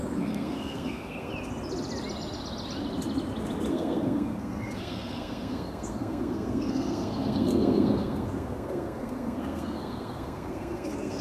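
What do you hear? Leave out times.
Several songbirds singing.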